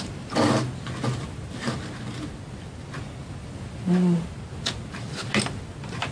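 A few light clicks and taps from craft materials and small tools being handled on a tabletop. About four seconds in there is a brief low hum-like voice sound.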